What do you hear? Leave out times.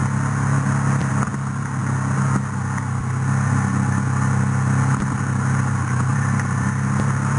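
Off-road vehicle's engine running at steady revs, heard from a mount on the vehicle over a rough dirt track.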